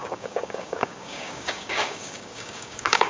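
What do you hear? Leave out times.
Irregular sharp clicks and knocks, some in quick clusters, from a black plastic cover piece and small metal parts being handled and fitted by hand on an outboard powerhead.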